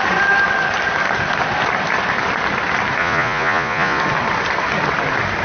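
A large stadium crowd applauding: many hands clapping together in a steady, dense patter.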